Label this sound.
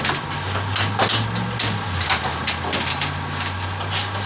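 paper handling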